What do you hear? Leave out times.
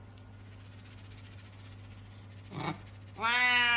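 Domestic cat meowing.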